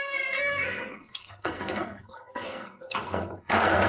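A wooden spatula stirring and scraping cooking vegetables in an aluminium kadhai: a few short scrapes, the loudest about three and a half seconds in. At the start, a long drawn-out cat meow trails off.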